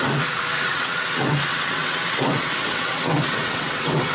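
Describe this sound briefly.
NSW 59 class steam locomotive 5917 starting away from a stand under a continuous hiss of steam.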